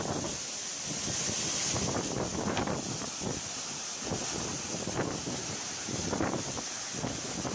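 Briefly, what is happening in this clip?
Heavy rush of water from a 120-metre waterfall, heard from inside its spray, with spray and wind buffeting the microphone in uneven gusts.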